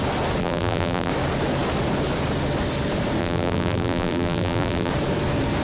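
A boat's engine running steadily under way, with a loud, even rush of water and wind over it.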